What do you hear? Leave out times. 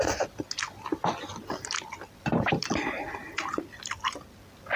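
Close-up eating sounds.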